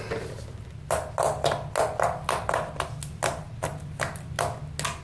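Fingertips poking and pressing a soft blue slime against a tile floor, making a quick run of sharp clicking pops, about four or five a second, from a little over half a second in until shortly before the end.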